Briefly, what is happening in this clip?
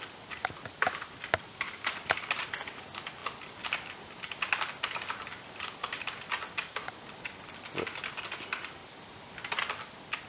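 Typing on a computer keyboard.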